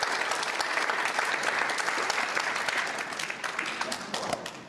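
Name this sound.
applause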